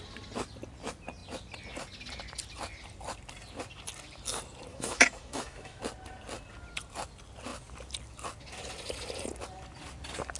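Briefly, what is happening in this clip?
Close-miked chewing of crisp raw water lily stem and beef tripe salad: a quick, irregular run of crunches and wet mouth clicks, with a few louder crunches.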